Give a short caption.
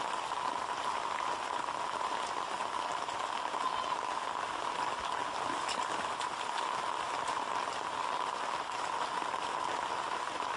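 Steady, dense patter of rain falling on wet ground and water, with a steady droning tone running underneath.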